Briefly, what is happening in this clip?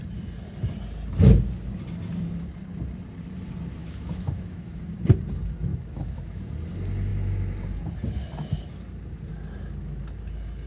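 Car engine running steadily at low speed, heard from inside the cabin as a low hum.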